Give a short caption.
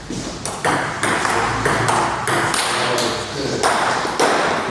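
Table tennis rallies: the ball clicking in quick succession off the bats and the table, with the clicks ringing in a bare, echoing room.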